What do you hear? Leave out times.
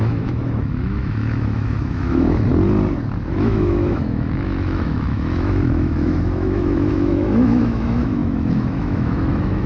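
Dirt bike engine racing round a motocross track, its pitch rising and falling continually with the throttle and gear changes.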